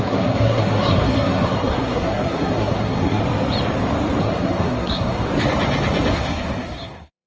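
Steady rumble of road traffic and a distant freight train, with a few short high chirps scattered through it. The sound fades and cuts off near the end.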